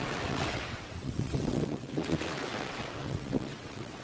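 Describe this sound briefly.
Wind buffeting the microphone over the wash of choppy sea water, a rushing noise that swells and eases.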